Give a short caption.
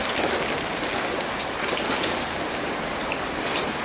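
Steady rushing outdoor noise with faint scattered ticks and no clear tone.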